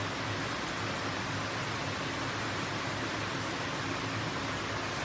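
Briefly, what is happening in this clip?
A multi-spindle PP raffia yarn winding machine running: a steady, even hiss of many winding heads turning together, with a faint low hum underneath.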